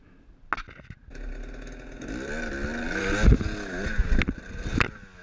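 Enduro dirt bike engine revving in rising and falling bursts as it climbs a rocky step, with several loud knocks of the bike striking rock; the hardest knock comes a little past the middle.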